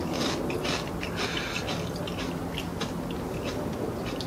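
People chewing wavy potato chips: a run of faint, irregular crunches.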